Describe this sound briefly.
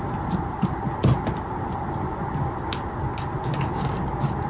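Irregular small clicks and taps, a few louder than the rest, of a screwdriver and metal parts being handled while taking apart a Crosman 157 CO2 air pistol.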